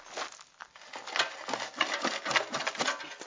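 Automatic transmission being dragged and worked off the back of a seized V8, its torque converter pulled out of the pump and left on the flex plate: a dense, irregular run of metal knocks and gravel crunching and scraping.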